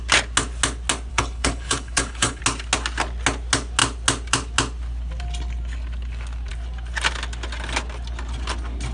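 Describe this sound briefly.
Hands handling a PS4 power supply unit and the console's opened chassis: scattered plastic and metal knocks.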